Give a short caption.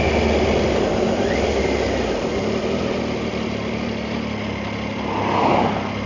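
Motorcycle engine running under way, heard from the bike itself with wind and road noise.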